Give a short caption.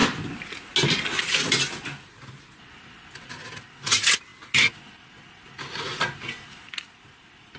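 Steel rectangular profile-pipe lengths being set down and moved on a plywood workbench: a series of sharp knocks, a few with a short metallic ring.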